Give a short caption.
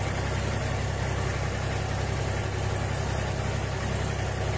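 Tractor engine running steadily under load while pulling a single-bottom mouldboard plough through the ground, heard close from the tractor.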